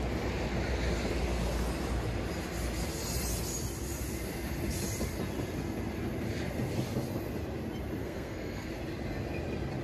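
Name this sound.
freight train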